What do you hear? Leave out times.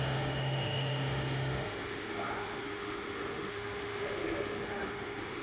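Machine-shop noise from CNC machines running.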